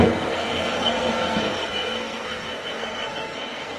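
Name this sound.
train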